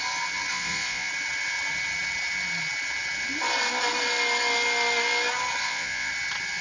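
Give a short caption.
Milling machine spindle running steadily with a high whine while its cutter machines flats on steel round bar.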